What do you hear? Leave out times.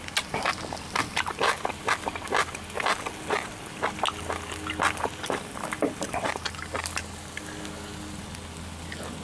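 Irregular clicks, clinks and scrapes of metal tongs and a spoon handling grilled fish on a charcoal kettle grill, a wooden cutting board and a sauce bowl, with a couple of sharper knocks about a third and half way through.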